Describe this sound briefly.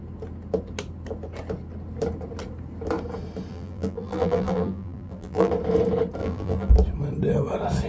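Metal multimeter probe tips tapping and scraping on N-scale model railway rails: irregular small clicks as the tips are set down on rail after rail to check that the cut rail gaps are electrically open. A steady low hum runs underneath.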